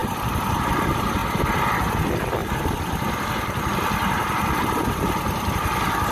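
Helicopter turbine engines running on the ground, a steady whine over a low rumble.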